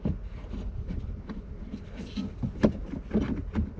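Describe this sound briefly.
Irregular plastic clicks and knocks, a few sharper than the rest, as a blend door actuator is fumbled against the plastic heater box under a Ford F-150's dash while being fitted onto the blend door shaft.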